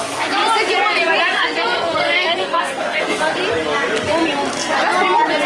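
Lively chatter of several children's voices talking over one another, no single voice standing out for long.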